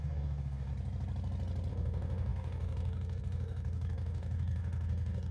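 Harley-Davidson Breakout's air-cooled V-twin idling loud through Rinehart slip-on mufflers, just after starting, with an even, loping beat that settles slightly in the first second.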